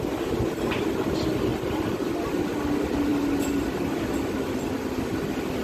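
Mumbai suburban electric local train running, heard from on board: a steady rumble of wheels on the track with a low hum and a few faint clicks.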